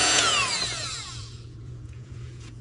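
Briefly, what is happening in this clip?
Electric heat gun running, its fan motor whining steadily under rushing air as it blows hot air onto a solder-seal wire connector.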